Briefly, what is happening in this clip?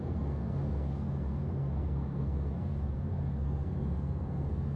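Boat engine running steadily under way at speed, a loud low drone, with water rushing and splashing past the hull.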